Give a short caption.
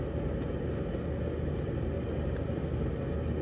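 Steady low roar of a commercial gas wok range, with a metal ladle clicking lightly against the steel wok now and then as a thick sauce is stirred.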